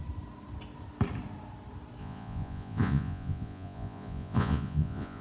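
A basketball bouncing on concrete pavement: four loud bounces about a second and a half apart, with a few softer bounces between them.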